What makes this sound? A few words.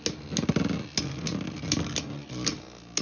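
spinning top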